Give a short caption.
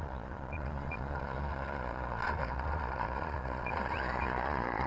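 Wind buffeting the microphone.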